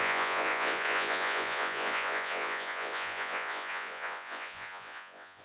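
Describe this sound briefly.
Audience applauding, many hands clapping together.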